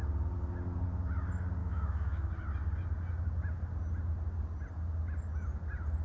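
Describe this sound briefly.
Birds calling, a short arched call repeated over and over, above a low steady rumble that grows gradually louder.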